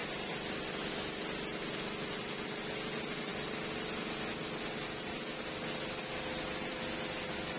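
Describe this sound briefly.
Robowash 180 Eco Smart touchless car wash spraying water onto a car through its arch nozzles: a steady high hiss of spray over the hum of the pump.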